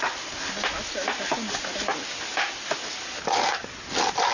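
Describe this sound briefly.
Knife chopping onions on a cutting board.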